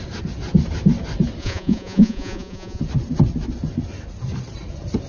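Scrubbing pad tool rubbing back and forth over wet, soapy rear-window glass in short, uneven strokes, removing leftover adhesive from old window tint film.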